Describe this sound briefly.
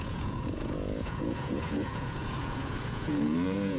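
Enduro dirt bike engine revving up and down over and over as it is ridden hard through sand.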